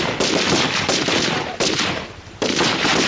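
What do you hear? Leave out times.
Automatic rifle fire: several bursts of rapid shots with brief pauses between them.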